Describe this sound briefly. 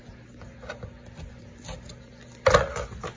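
Fingers picking and scratching at packing tape on a cardboard print mount: scattered small clicks and scrapes.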